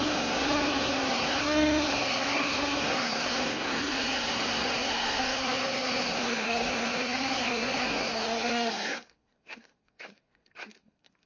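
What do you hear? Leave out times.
Ryobi P251 brushless cordless hammer drill boring a masonry bit into a concrete block.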